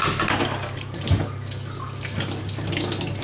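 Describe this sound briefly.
Kitchen tap running into a stainless-steel sink while dishes are washed, over a low steady hum. Mugs and crockery clink now and then.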